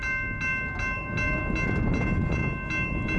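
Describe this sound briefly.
Railroad crossing warning bells ringing on and on in a fast, even rhythm, over a loud, uneven rumbling noise.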